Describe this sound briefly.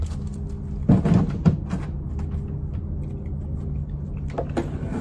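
Knocks and scuffs of a dog's paws on a raised dog cot.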